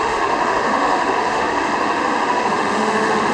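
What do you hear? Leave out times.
The 7.3-litre Powerstroke turbo-diesel V8 of a 1997 Ford F-250 pickup, heard from inside the cab while driving.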